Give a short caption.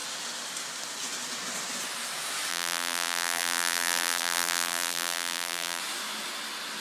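O gauge model trains running on three-rail track: a steady rushing rumble of wheels and motors on the rails that swells and fades as trains come close and move away.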